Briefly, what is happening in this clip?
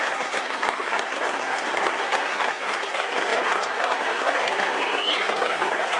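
Audience of schoolchildren and adults clapping steadily. A few voices call out in short held cries over the applause.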